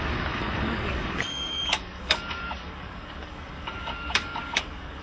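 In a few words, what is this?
ticket validator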